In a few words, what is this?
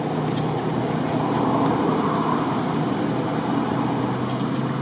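motor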